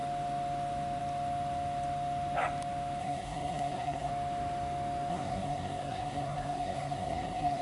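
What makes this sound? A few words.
dog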